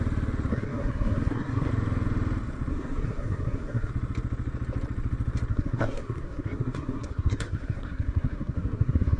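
Motorcycle engine running steadily at low speed as the bike rides over a rough dirt track, a fast even pulse of firing strokes. A couple of sharp clicks come through about five and a half and seven and a half seconds in.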